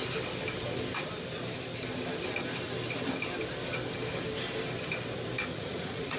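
Vegetables sizzling in a sauté pan over a gas burner as the pan is tossed and stirred, with several sharp metallic clanks of the pan against the range grate, over a steady hum.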